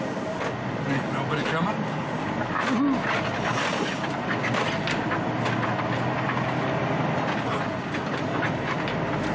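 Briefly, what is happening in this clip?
Semi-truck's engine and road noise heard from inside the cab as the rig drives along, running steadily.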